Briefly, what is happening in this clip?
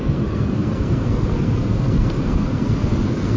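Steady low rush of a small creek's running water, with wind rumbling on the microphone.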